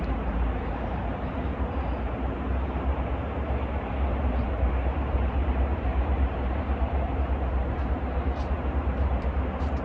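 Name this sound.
diesel locomotive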